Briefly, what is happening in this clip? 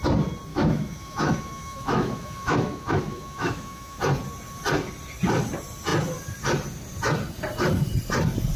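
Taff Vale Railway No. 85, an 0-6-2 steam tank locomotive, pulling away.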